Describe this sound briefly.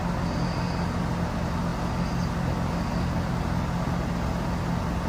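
Steady outdoor background: a constant low hum over a noise bed.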